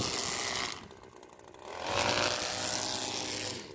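Gas-powered string trimmer being throttled up and let back to idle: it runs at speed, drops to idle about a second in, revs up again for nearly two seconds, then falls back to idle near the end.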